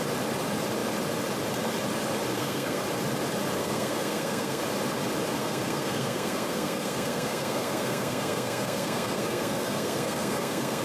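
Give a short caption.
Waterfall and whitewater rapids rushing steadily.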